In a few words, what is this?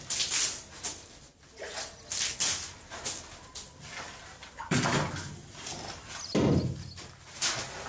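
shovel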